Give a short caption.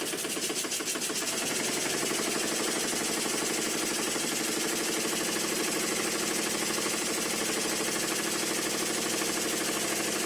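Antique model steam engine (c. 1896) running on compressed air, a rapid train of exhaust beats over a steady hiss of air.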